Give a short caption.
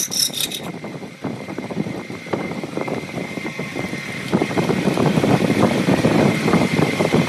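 Wood lathe turning a redwood vase.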